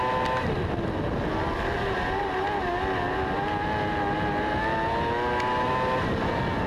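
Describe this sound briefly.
600cc micro sprint car's motorcycle engine at racing speed.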